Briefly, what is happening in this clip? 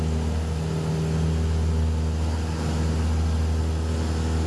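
Piston engine and propeller of a high-wing single-engine light aircraft, heard from inside the cabin.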